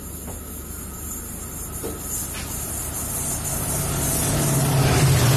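Moving train's steady running rumble as an oncoming diesel locomotive on the next track approaches and passes close by. The locomotive's low engine drone swells up about four seconds in, then comes the rush of its coaches going past.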